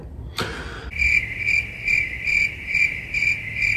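High-pitched insect chirping, pulsing about two to three times a second, starting about a second in.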